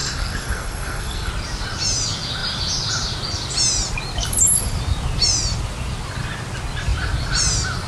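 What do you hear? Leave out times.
Birds calling throughout in many short, high, repeated notes with bursts of chatter, including a female brown-headed cowbird calling from its perch.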